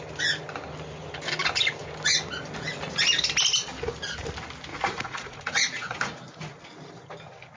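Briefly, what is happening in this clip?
A flock of budgerigars chirping and chattering in short, irregular high calls, over a faint steady low hum.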